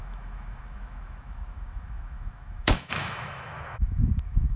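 A single shot from a scoped hunting rifle about two and a half seconds in, its report echoing away before it cuts off suddenly about a second later. The rifle is being fired to sight in its scope.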